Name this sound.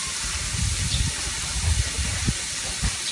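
knife chopping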